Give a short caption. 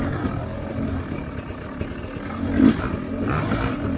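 Dirt bike engine running on a trail ride, its revs rising and falling with the throttle.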